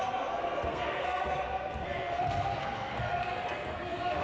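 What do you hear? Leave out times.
Basketball bouncing on a hardwood gym floor during play, with the voices of spectators and players echoing in a large hall.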